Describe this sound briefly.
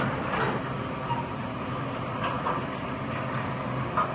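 Freight wagons of an SCT train rolling slowly across an iron-girder viaduct.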